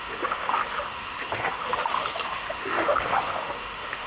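Kayak paddle strokes in the water: splashing and dripping in three uneven bursts about a second apart.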